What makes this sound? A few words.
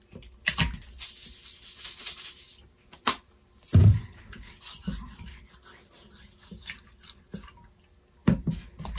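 water splashing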